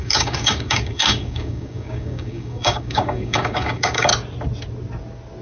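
Light, irregular metal clicks and taps of a small open-end wrench and a thin metal key against the nylock nuts and bolts of a 3D printer's gantry wheels as they are tightened, a dozen or so in loose clusters.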